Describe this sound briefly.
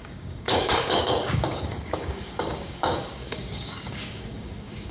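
Spatula scraping and knocking against a wok as cooked food is scooped out onto a plate.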